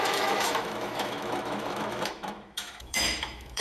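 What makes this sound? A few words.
drill press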